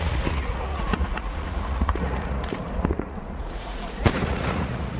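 Aerial firework shells going off: a continuous low rumble with scattered sharp cracks, the loudest crack about four seconds in.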